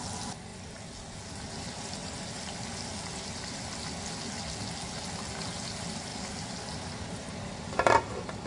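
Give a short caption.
Brook trout frying in a pan of hot fat, a steady sizzle.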